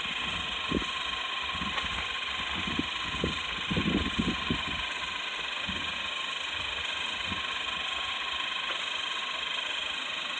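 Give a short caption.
Steady whine of the two small battery-powered electric motors turning a popsicle-stick model helicopter's tandem rotors, holding several fixed high tones.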